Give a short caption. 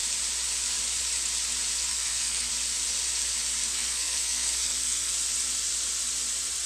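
Sliced bell peppers and onion sizzling in a cast-iron skillet.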